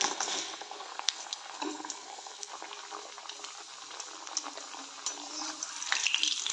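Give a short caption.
Potato kachori deep-frying in hot oil in a kadhai: a steady sizzle.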